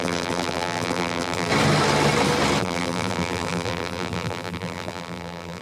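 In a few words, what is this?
engine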